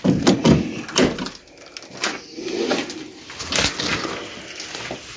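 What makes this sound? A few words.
footsteps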